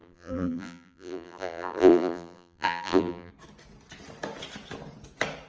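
Pieces of a white Echo Dot holder being handled: a series of sharp knocks, clicks and scrapes as the hard parts are fitted together and set down on the countertop.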